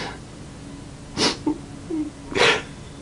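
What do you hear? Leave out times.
A man crying.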